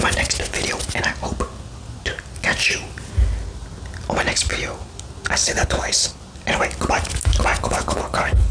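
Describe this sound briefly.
Close-miked ASMR whispering and quick mouth sounds in short, rapid bursts, with a few low thuds from hands moving right at the microphone.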